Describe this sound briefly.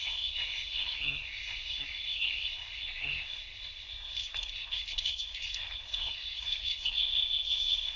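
Many wild birds singing and calling together, overlapping chirps and songs.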